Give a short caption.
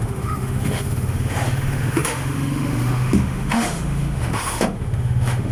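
A motor engine running steadily with a low hum. Over it come repeated knocks and scrapes of a mop working a wet floor.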